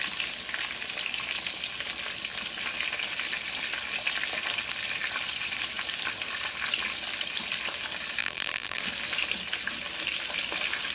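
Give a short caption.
Pork-stuffed fried tofu sizzling and crackling in hot oil in a pan.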